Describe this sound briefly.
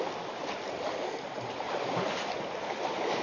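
Sea water washing against the concrete tetrapods of a harbour breakwater.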